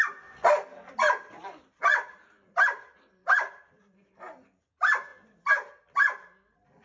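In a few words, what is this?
puppy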